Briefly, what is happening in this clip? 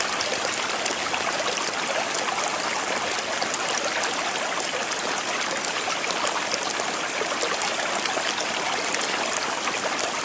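Steady rushing noise like running water.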